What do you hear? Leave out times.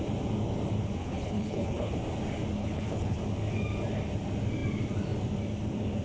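Siemens C651 metro train running at speed, heard from inside the car: a steady low hum over the rumble of wheels on the track.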